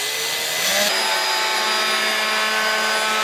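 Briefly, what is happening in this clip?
Cordless drill-driver working into a wooden board: its motor whine rises and falls in steps as the trigger and load change.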